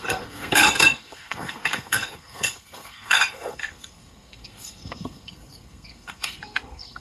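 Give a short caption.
Knocks and clinks of camp cookware and gear being handled.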